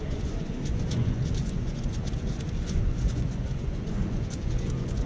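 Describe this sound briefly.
Fast, continuous plastic clicking of a MoYu AoShi WR M 6x6 speed cube being turned, over a steady low rumble and faint chatter from a large hall.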